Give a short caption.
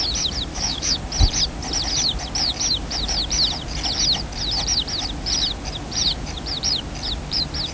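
Common kingfisher nestlings calling in the nest.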